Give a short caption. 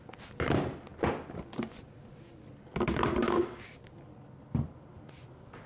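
Irregular plastic knocks and clicks as a Eureka Maxima upright vacuum's clear dust cup is handled and taken off.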